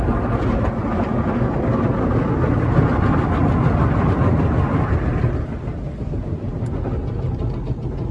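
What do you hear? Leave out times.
Coleman Hanna car wash tunnel equipment heard from inside the car's cabin: water spraying and cloth brushes scrubbing over the body in a continuous wash.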